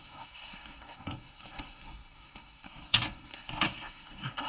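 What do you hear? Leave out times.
Light plastic clicks and taps of SATA power and data cable connectors being handled and pushed onto hard drives in a desktop computer's drive bay. The clicks are scattered and irregular.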